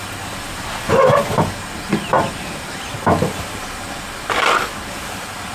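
A few short knocks, clatters and rustles of cooking gear and food being handled on a camp table, about five separate sounds a second or so apart.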